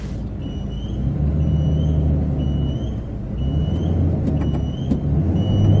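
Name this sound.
backup alarm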